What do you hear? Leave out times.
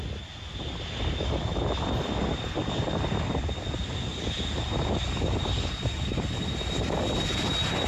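Aircraft engines of a passing airplane: a high whine climbs slightly and holds.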